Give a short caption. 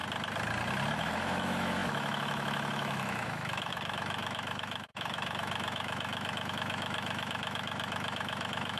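Engine-like idling sound with a steady, fast knocking rhythm, like a small diesel.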